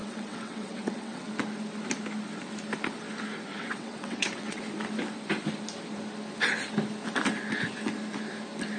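A Bengal cat pawing and pouncing at in-ear headphones on a duvet: bedding rustling with scattered light clicks and taps, busiest about six and a half seconds in and with a louder rustle near the end. A steady low hum runs underneath.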